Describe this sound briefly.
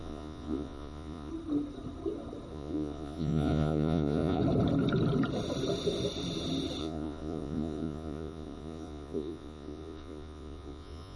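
Scuba breathing through a regulator underwater.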